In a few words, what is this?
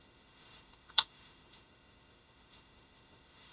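computer keyboard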